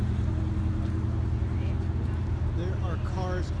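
A steady, low engine hum, as from a car idling, with people's voices joining about three seconds in.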